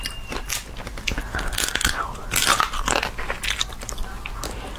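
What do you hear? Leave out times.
Cooked shellfish shells crackling and snapping as they are pulled apart and peeled by hand, with close-up crunching and chewing, in irregular bursts of sharp clicks.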